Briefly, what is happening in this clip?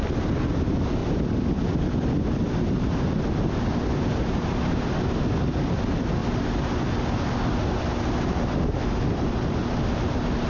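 Kawasaki ZRX1100 motorcycle on the move: wind buffets the camera microphone over the inline-four engine's running note.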